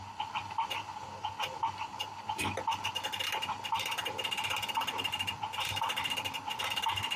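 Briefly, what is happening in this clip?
Motorized toy trains running on plastic track: a steady small electric-motor whine with fast, dense clicking of the wheels over the track.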